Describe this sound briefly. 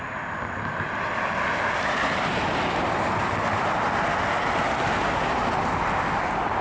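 Road traffic.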